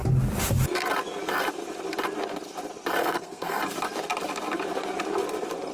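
Herringbone skirt fabric and its lining rustling as they are bunched and fed under an industrial sewing machine's presser foot, with irregular soft rustles and small clicks.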